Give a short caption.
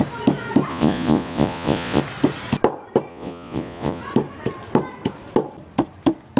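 Wooden pestle pounding garlic and red chilies in a wooden mortar.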